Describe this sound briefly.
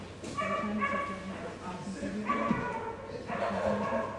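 A dog yipping and whining in high-pitched calls, in several short bouts.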